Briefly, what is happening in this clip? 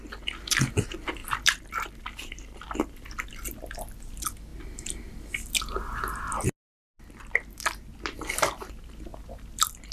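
Wet chewing of ribbon pasta in meat sauce, with many short sticky mouth clicks.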